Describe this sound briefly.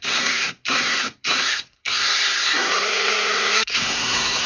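Cordless drill boring into a soft breeze-block wall.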